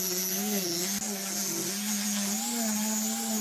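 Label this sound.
angle grinder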